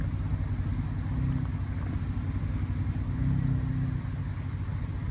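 Jeep Gladiator's 3.6-litre V6 running at low revs during slow rock crawling, with two brief rises in throttle about one and a half and three and a half seconds in.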